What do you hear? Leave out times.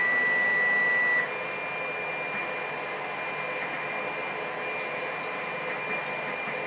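Steady hiss of background noise.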